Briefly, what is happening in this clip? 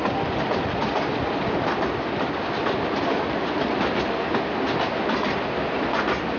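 Narrow-gauge steam locomotive sounding its whistle.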